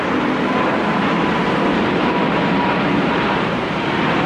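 Airbus A380's jet engines at takeoff thrust during climb-out: a loud, steady rushing noise with a faint steady whine.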